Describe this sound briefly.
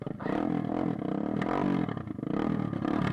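Kawasaki KLX150S single-cylinder four-stroke dirt bike engine revving hard while the rear wheel spins in loose dirt, the bike being pushed and throttled up a slippery trail.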